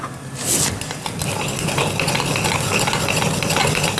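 Kitchen utensils at work over a pot of hot milk and potatoes. A short grinding rasp from a nutmeg mill comes about half a second in, then a run of light irregular clicks and scrapes from a metal potato ricer pressing cooked potatoes into the pot.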